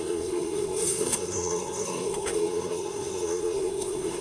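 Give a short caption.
Vacuum cleaner running with a steady whine, while its hose nozzle and a paintbrush rub and now and then tick against a transceiver's metal chassis and circuit boards as the dust is cleared out.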